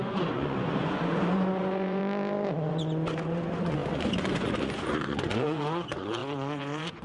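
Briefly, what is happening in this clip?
Turbocharged four-cylinder World Rally Cars, a Citroën DS3 WRC among them, driven flat out one after another. Each engine revs up, drops back at every gear change and falls away under braking.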